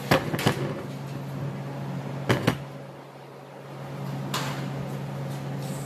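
Steel combine key stock grate knocking against the bench vise as it is handled: two pairs of sharp metal knocks about two seconds apart, over a steady low hum.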